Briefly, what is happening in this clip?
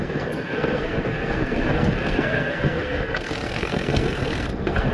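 Mountain bike rolling along a rough trail: steady tyre and running noise with wind on the microphone. Short knocks and rattles come from bumps throughout.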